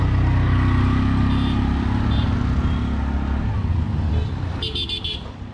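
Engine of a three-wheeled CNG auto-rickshaw passing close and pulling away, loudest about half a second in and fading over the next few seconds. A brief high ringing comes about four and a half seconds in.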